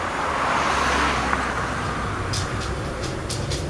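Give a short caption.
A car approaching along the street.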